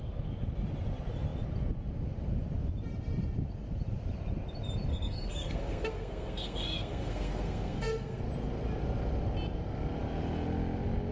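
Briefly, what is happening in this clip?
Bajaj Pulsar 200NS motorcycle's single-cylinder engine accelerating through the gears. Its pitch climbs.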